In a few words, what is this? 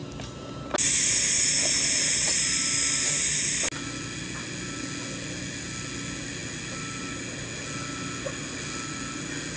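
welding arc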